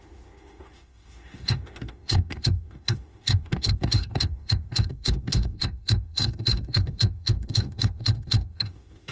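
Quick, even series of light hammer taps on metal, about four a second, starting about one and a half seconds in and stopping near the end, each with a short ring: tapping the upper steering shaft coupling home onto its splines until it seats.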